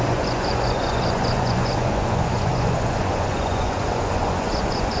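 Insect chirping in two runs of quick, even, high chirps, about five a second, the second run starting near the end, over a steady low rush of flowing river water.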